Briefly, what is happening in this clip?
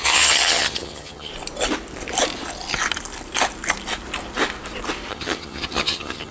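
Crunchy bites into a crispy, crumb-coated deep-fried shrimp donut.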